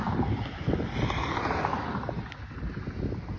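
Wind buffeting a phone's microphone on a moving bicycle: an uneven, gusty rush of low noise that swells and dips.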